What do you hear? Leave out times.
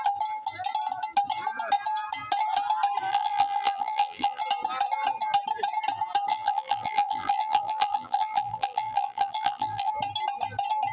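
Hand-held iron bells beaten rapidly with sticks, a continuous clanging ring, over regular low thuds, with a crowd of voices chanting.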